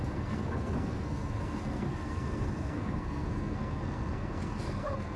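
Feed truck driving over pasture: steady engine and driving noise.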